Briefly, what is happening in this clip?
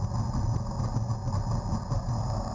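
SK Modified race car engines heard loud and close from an in-car camera mic.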